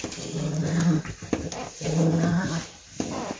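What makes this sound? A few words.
dog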